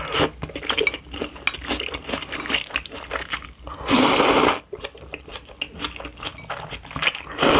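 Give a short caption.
A person eating jajangmyeon noodles: chewing and sharp clicks of wooden chopsticks against the plate.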